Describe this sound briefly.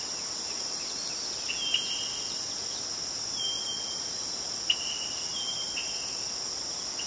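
Insects buzzing steadily and high.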